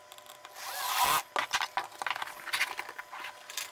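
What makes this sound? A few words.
cordless drill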